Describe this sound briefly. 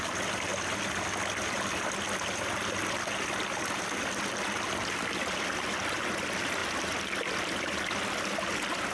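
Shallow creek running over rocks, a steady babbling rush of water.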